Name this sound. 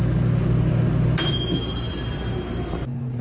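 microwave oven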